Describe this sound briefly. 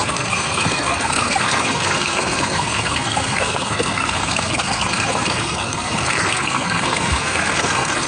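Running water, a steady trickle with no break.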